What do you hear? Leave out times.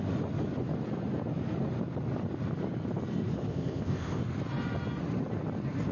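Motorcycle running at speed, its engine buried in heavy wind noise on the microphone: a loud, steady low rumble.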